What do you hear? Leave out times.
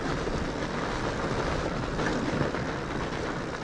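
Steady rushing noise of a fat bike running fast downhill over a snowy trail: wind buffeting the GoPro action camera's microphone, mixed with the rumble of the studded tyres.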